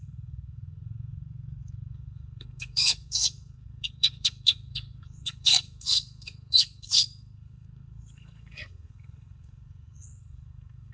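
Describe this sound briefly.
Baby monkey squealing while a hand holds it down.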